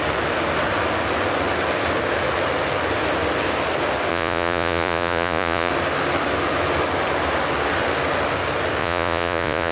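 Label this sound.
dirt bikes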